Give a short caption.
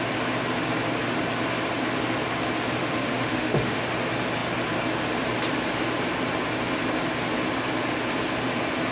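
Steady cooling-fan noise from a tube linear amplifier, with a low mains hum underneath and a few faint scattered ticks.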